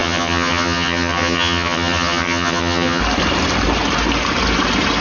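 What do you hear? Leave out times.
Water running steadily from the tap into a filling bathtub.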